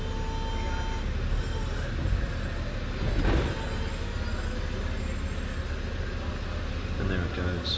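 Mercedes-Benz CLK350 cabriolet's electro-hydraulic fabric roof folding back, its mechanism running with a steady hum, a short steady whine at the start and one clunk a little under three and a half seconds in.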